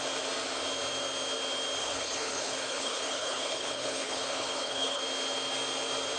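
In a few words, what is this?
CNC router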